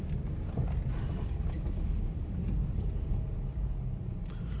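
A car driving slowly on a dirt road, heard from inside the cabin: a steady low rumble of engine and tyres.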